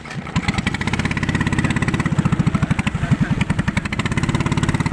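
Small boat engine running with a rapid, even beat. It swells over the first second, then holds steady.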